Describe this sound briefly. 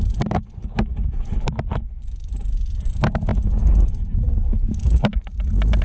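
Wind buffeting an action camera's microphone on an exposed cliff-side suspension bridge: a loud, uneven low rumble, broken by many sharp clicks and knocks.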